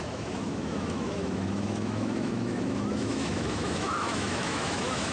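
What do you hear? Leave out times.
Beach ambience: a steady wash of surf with wind buffeting the microphone.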